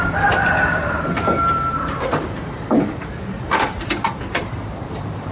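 Buttons on a portable CD/cassette boombox clicking as they are pressed: about five sharp clicks from about two and a half seconds in, the loudest about a second later. Before them, a faint drawn-out high call lasting about two seconds.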